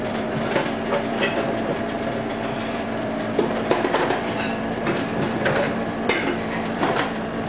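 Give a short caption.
Items being handled and moved about inside an open refrigerator, giving scattered clinks and knocks over a steady hum.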